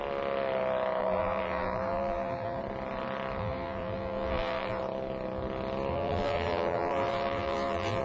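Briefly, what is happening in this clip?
Engines of a radio-controlled scale Dornier Do 335 model, a front and rear push-pull pair, drone steadily as the model flies past and comes in to land.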